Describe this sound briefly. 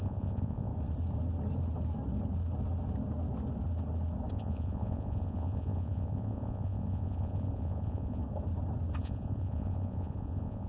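A vehicle driving slowly over a gravel and dirt road, heard from inside the cabin: steady low engine and tyre rumble, with a few sharp clicks.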